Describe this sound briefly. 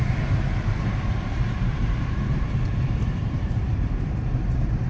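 Steady road noise of a car driving at highway speed, heard from inside the cabin: a low engine and tyre rumble with wind hiss.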